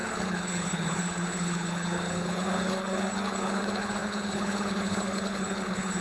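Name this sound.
quadcopter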